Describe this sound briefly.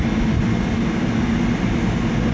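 Tobu 100 series Spacia limited express standing at the platform, its onboard equipment giving a steady hum.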